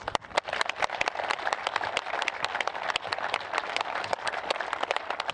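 Crowd applauding, many hands clapping at once.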